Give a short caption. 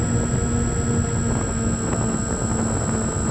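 RC airplane's motor and propeller running steadily, heard from a camera on the plane, with a high steady whine over it and wind rumbling on the microphone.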